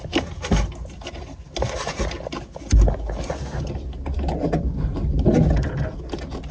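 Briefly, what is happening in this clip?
Hands working the motor wiring and plastic connector block inside a washing machine: scattered small clicks and rustles.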